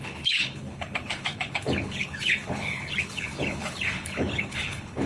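A flock of budgies chattering in short chirps and warbles, with a loud chirp about half a second in and a quick run of sharp clicks about a second in.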